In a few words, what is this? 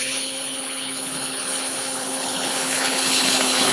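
model airplane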